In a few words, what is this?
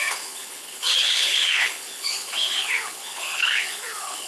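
cat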